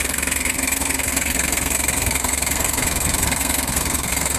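Isuzu 4BA1 four-cylinder diesel engine idling steadily. It has just had a top overhaul and is being left running to break in its new piston rings and cylinder liners.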